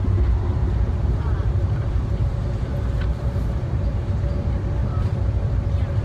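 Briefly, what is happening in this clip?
Steady low rumble of a passenger train car running at speed on the rails, heard from inside the car.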